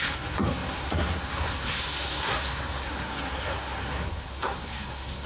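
Scattered light clicks and knocks of dishes and kitchen items being handled on a countertop, about half a dozen spread through, over a steady low hum.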